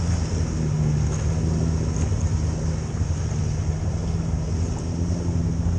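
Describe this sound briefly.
Off-road vehicle engine running while under way, a steady low drone.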